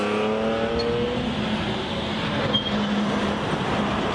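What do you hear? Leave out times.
BMW E46-generation coupe's engine and exhaust accelerating through the gears.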